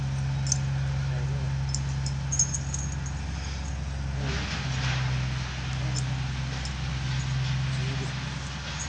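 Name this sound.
engine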